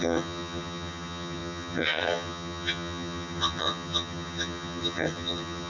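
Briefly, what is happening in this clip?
A person hiccuping with a hand pinched over the nose.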